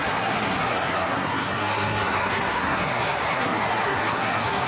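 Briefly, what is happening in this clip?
Steady roar of twin-engine jet airliners landing and slowing on the runway.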